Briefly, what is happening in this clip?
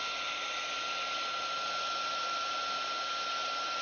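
Electric heat gun switched on.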